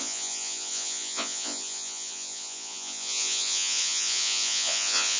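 Sliced cluster beans sizzling in a non-stick kadai as they are stir-fried with a wooden spatula, with a few light spatula knocks. The sizzle grows louder a little past halfway through, when chopped tomatoes go into the pan.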